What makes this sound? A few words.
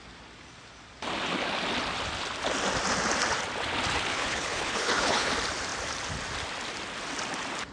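waves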